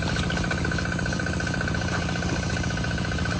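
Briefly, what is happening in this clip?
Small engine running steadily with a faint constant whine, unchanging throughout.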